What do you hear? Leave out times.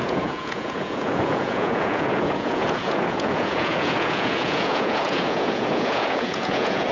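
Airbus A321 airliner's jet engines on the landing roll, a steady rush of noise with a whine that slowly falls in pitch as the aircraft slows. Gusts of wind buffet the microphone.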